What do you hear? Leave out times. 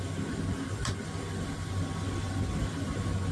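Steady low motor hum of a film-transport machine winding a warped 8mm film slowly through a hand-held cleaning cloth.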